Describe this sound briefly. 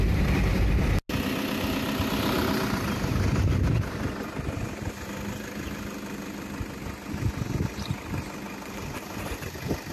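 Car cabin noise while driving on an unpaved dirt road: a loud, steady low rumble of tyres and engine.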